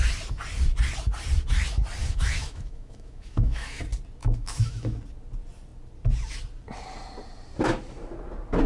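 A lint roller rolled quickly back and forth over stacked cardboard card boxes, making rasping strokes at about four a second for about three seconds. Then come a few scattered knocks and thumps from handling; the loudest is near the end.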